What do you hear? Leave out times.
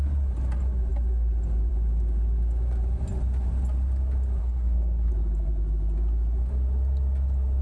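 Cabin sound of a new three-door Lada Niva driving on a dirt forest track: a steady heavy low rumble with the engine's drone rising and falling in pitch, and faint rattles.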